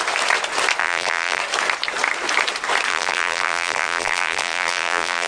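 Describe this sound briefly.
Audience applauding.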